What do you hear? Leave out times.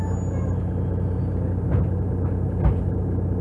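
Mercedes-Benz O530 Citaro city bus's diesel engine idling with a steady low hum, heard from inside the passenger cabin.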